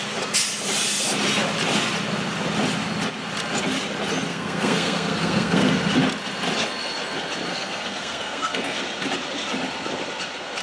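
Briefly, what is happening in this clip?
Freight train passing, headed by Illinois Central SD40-3 and CN diesel locomotives: the hum of the diesel engines mixed with the steady clatter of wheels over the rails.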